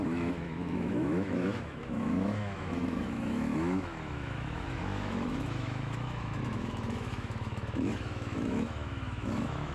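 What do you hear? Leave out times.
Beta 125 two-stroke enduro motorcycle engine being ridden hard, revving up and down again and again, its pitch rising and falling with each twist of the throttle and gear change.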